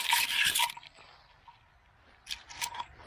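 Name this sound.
footsteps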